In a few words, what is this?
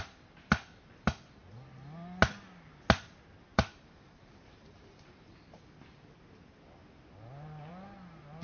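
wood chopping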